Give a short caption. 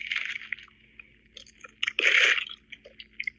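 Packaging crinkling and rustling as a package is unwrapped, heard over a phone video call: three loud bursts of crackling with small crackles between them.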